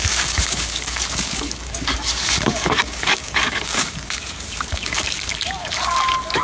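Water pouring from a plastic soda bottle and trickling onto loose soil, wetting the earth so that it sets firmly around the trap. Near the end the pour breaks into a run of short gurgling pulses.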